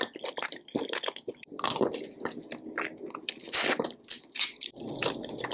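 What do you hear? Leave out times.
A person biting and chewing a fried chicken wing: wet chewing with many short sharp mouth clicks and smacks.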